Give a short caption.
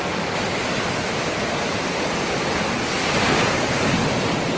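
Mountain river in flood after heavy rain, muddy water rushing through a concrete channel and foaming over its stepped drops in a loud, steady rush.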